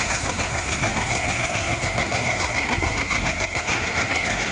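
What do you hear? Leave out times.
A 16-cylinder ALCO diesel locomotive approaches slowly.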